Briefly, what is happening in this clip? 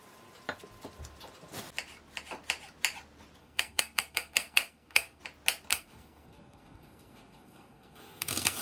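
Food-prep sounds: a fork scraping and clinking against a glass bowl as mashed potato is mixed.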